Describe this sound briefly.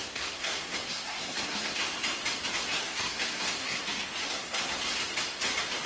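Long container freight train passing close by, its wagon wheels clattering rapidly over the rail joints in a dense run of metallic clicks.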